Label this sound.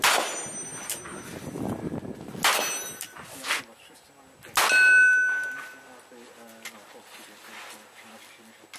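gunshot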